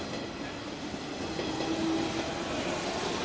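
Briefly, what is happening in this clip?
JR 115 series electric train pulling out and accelerating past: its DC traction motors hum with several steady tones, and its wheels click over the rail joints. The sound grows louder as it gathers speed.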